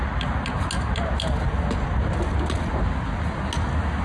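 Axe throwing at plywood targets: several short, sharp knocks of a thrown axe striking the board, over a steady low rumble.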